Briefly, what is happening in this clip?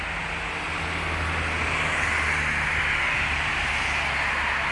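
Road traffic on a busy city street.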